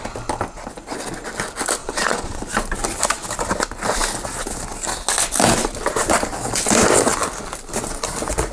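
Cardboard shipping box being pulled and torn open by hand: scraping and crackling of cardboard, with two louder rips about two-thirds of the way through, a second or so apart.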